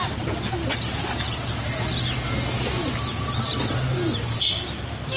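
Flock of domestic pigeons on the ground, cooing under many short, high chirps. There are two sharp wing-flap claps near the start.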